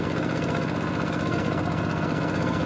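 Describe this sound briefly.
Kubota two-wheel walking tractor's single-cylinder diesel engine running steadily under load as its cage wheels plow through a flooded rice paddy, growing gradually louder as it comes closer.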